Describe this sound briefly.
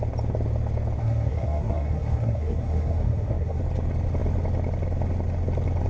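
Cessna 172M's piston engine running at low taxi power, a steady low drone heard from inside the cabin.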